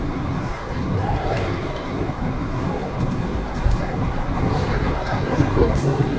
Voices, a plane and other noises in front of a mall at Kasinostrasse.